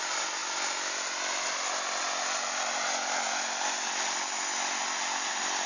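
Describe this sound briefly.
JetCat PHT2 turbine of a scale model Alouette II helicopter running in flight: a steady high-pitched turbine whine over the rush of the turbine and rotor, its tone sweeping up and down as the helicopter moves about.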